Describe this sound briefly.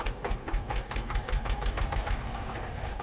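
Vehicle engine sounds for a truck and tractor.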